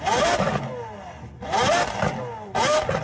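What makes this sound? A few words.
car engine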